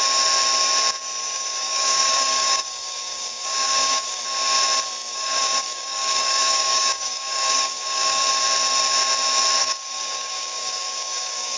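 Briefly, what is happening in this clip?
Benchtop belt sander running, its abrasive belt grinding wooden handle scales with brass pins through them.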